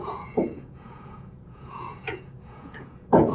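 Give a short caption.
Irregular metal clicks and scrapes of a hand tool working at a washing machine's stuck leveling foot, with a person's breathing in between.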